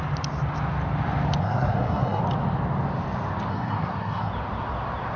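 Steady engine drone of a passing motor vehicle, swelling to its loudest about one and a half seconds in and then slowly fading, with a few faint, short, high ticks over it.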